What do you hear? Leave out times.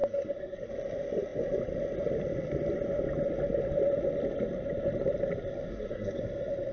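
Steady underwater rumble with a constant hum, muffled by an action camera's waterproof housing during a scuba dive.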